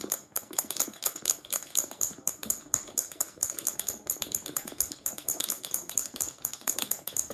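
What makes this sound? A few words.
marbles in jar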